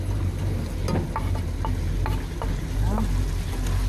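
Sliced raw potatoes tumbling into a clay cazuela of stew, then a metal slotted spoon stirring them in over a steady sizzle from the pot on the fire. There are a few sharp, briefly ringing clinks between about one and two and a half seconds in.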